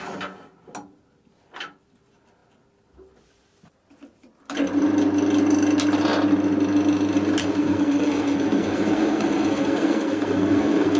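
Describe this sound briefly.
A few clicks and knocks of handling.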